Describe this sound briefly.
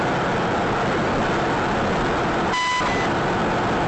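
Steady road and engine noise of vehicles driving.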